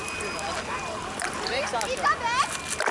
Flughfeld Aspern swimmers and stones, Vienna
artificial lake at the new development site at the former Flughfeld Aspern